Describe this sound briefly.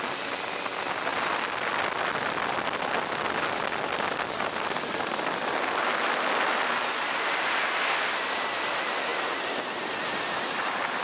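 Steady rushing noise of wind and rotor wash on the XK X380 quadcopter's onboard camera microphone.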